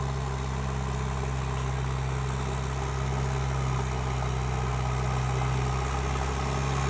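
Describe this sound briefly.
JCB backhoe loader's diesel engine running steadily as the machine pushes soil along with its front loader bucket.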